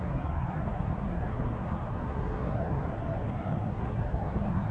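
Steady low rumble of a departing Airbus A350-900's Rolls-Royce Trent XWB jet engines as the airliner climbs away after takeoff.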